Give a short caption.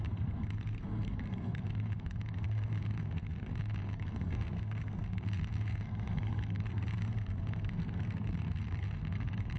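Loud, steady wind rush buffeting the microphone, with tyre rumble on asphalt, from a road bike descending at about 60 to 70 km/h.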